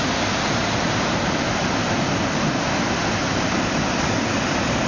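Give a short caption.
High Falls of the Pigeon River, Minnesota's highest waterfall, pouring in heavy flow: a loud, steady rush of falling water.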